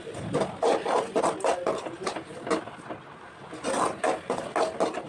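A metal slotted spoon scraping and knocking against an aluminium kadai as it stirs a thick frying tomato-onion masala, in quick repeated strokes with a brief lull about halfway through.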